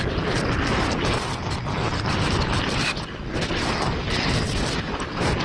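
Brush cutter running and cutting grass, a steady dense rattling noise with irregular ticks.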